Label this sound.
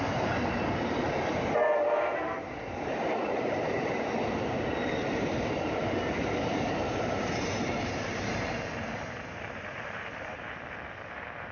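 train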